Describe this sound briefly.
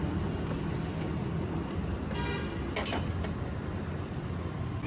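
Street traffic.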